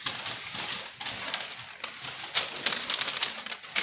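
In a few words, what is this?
paper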